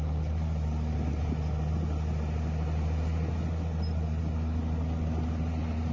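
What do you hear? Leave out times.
Komatsu D51 bulldozer's diesel engine running steadily under work.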